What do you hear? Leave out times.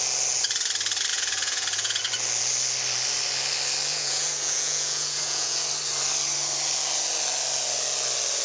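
Hot farm class pulling tractor's diesel engine running hard at full throttle under load from the sled.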